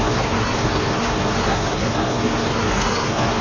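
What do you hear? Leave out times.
Steady rain falling.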